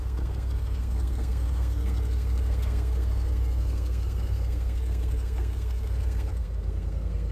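An old truck's engine running steadily under way, heard from inside the open cab as a loud, even low drone mixed with road noise. About seven seconds in, the engine note shifts.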